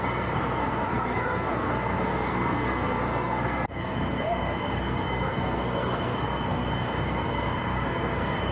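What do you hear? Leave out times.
Passenger ferry's engine running steadily, a low regular throb under a constant whine, with passengers chatting in the background.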